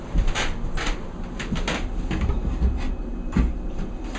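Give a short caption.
Scattered clicks and knocks.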